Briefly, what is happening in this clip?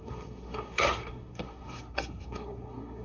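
Red steel hydraulic floor jack being wheeled across a concrete garage floor and set under a car, rattling and clanking in irregular bursts.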